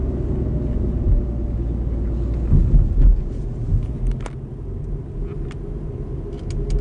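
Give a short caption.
Car driving, heard from inside the cabin: a steady low rumble of engine and road noise.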